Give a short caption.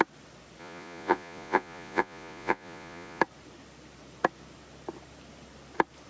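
Chef's knife cutting a green chili pepper on a wooden cutting board.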